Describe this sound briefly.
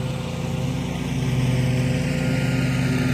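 Gravely Pro-Stance 36-inch stand-on mower's engine running steadily under mowing load as the mower travels across the lawn.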